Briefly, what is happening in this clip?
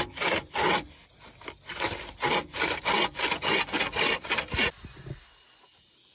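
Hand bow saw cutting a bamboo pole laid across a wooden block.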